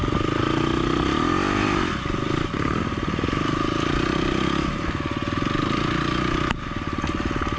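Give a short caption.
KTM 250 XC-F four-stroke single-cylinder dirt bike engine running under the rider, its revs rising and falling over and over as it is ridden through mud.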